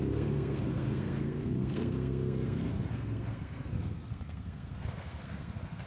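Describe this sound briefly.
Quad (ATV) engine running under load as it drives through deep water.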